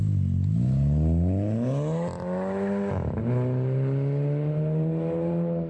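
2017 Volkswagen Jetta's 1.8 TSI turbocharged four-cylinder, muffler deleted, accelerating away: its pitch climbs, drops at a gear change about three seconds in, climbs again more slowly and drops at another shift near the end.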